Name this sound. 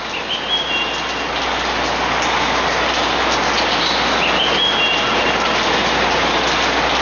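pond water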